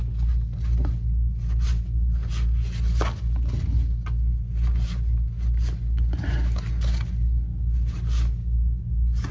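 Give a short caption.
Stack of 1992 Topps football cards being flipped through by hand: soft, irregular flicks and slides of cardboard cards rubbing and snapping against each other.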